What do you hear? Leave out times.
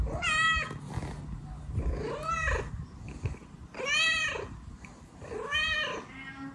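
Snow Lynx Bengal cat meowing while being petted.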